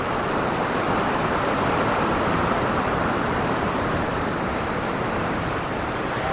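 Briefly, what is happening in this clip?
Ocean surf surging and breaking against the foot of a rock cliff: a loud, steady wash of waves.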